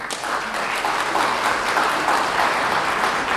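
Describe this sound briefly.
Audience applauding.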